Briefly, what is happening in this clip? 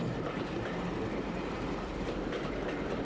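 Passenger train of coaches passing close by, its wheels clicking over the rail joints.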